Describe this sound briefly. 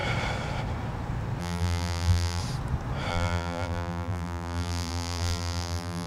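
A person breathing hard close to the microphone while walking between running intervals: slow alternating breaths in and out, about three full breaths.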